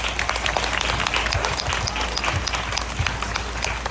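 Scattered audience applause: several people clapping unevenly, with the individual claps standing out.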